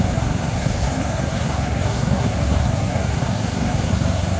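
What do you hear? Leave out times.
Steady outdoor ambience at a city beach: a continuous low rumble under an even hiss, with no distinct events standing out.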